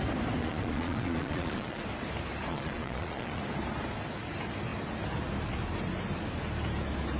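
Heavy rain pouring down, a steady rushing noise.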